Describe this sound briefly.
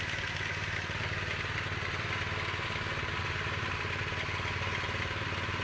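Small 5.5 hp petrol engine running steadily at a constant speed, driving a horizontal fish-feed pellet machine.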